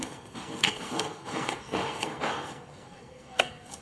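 Handling sounds as a blender's power cord and plug are taken to a kitchen wall socket: a few sharp clicks and knocks, the clearest about a second in and near the end, with soft rustling between them. The blender motor is not running.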